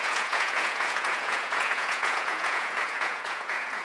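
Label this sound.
applause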